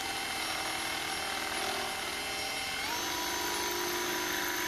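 Cordless drill running steadily as it drills into a metal plate, its motor whine stepping up in pitch about three seconds in.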